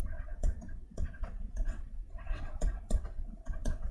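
Stylus tapping and scraping on a pen tablet while handwriting, a string of irregular clicks.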